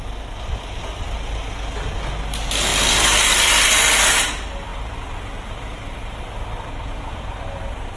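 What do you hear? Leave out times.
Steady low rumble of street traffic.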